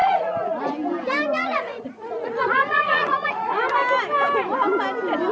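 Many children's voices shouting and calling over one another, a steady jumble of high-pitched cries with a brief lull a little after one and a half seconds in.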